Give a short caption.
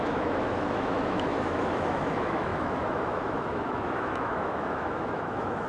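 Steady street traffic and wind noise heard while riding along a city street.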